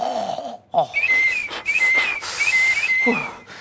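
A man's strained, breathy cry, then a run of about six high, whistling wheezes, each a short rising chirp settling onto a held note, over breathy noise.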